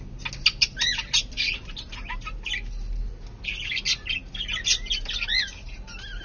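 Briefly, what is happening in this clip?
Cockatiels chirping and squawking, with bursts of rapid chatter.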